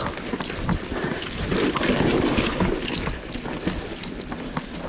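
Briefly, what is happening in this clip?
Mountain bike riding over a rough dirt trail.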